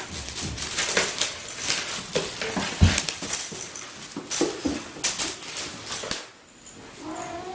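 A cat playing with a toy mouse with foil streamers on a string: rapid rustling and crinkling mixed with paws scrabbling and thumping on a wooden floor, with one heavier thump about three seconds in. After a brief lull near the end comes a short pitched call.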